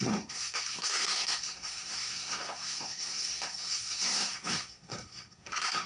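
Clear plastic wrapping crinkling and crackling as it is cut with scissors and pulled off a wrapped bundle, in uneven bursts, loudest about a second in and again just past four seconds.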